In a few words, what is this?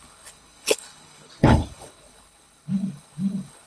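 knock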